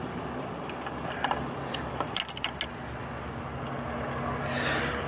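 Steady hum of the Bobcat E50 mini excavator's diesel engine idling. About two seconds in come three sharp metallic clinks in quick succession, a steel pry bar knocking against the track frame and idler.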